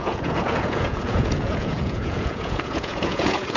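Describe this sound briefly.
Wind buffeting the microphone while an electric dirt bike climbs a rocky slope, its near-silent motor giving no clear whine; tyres and chassis clatter over the rocks.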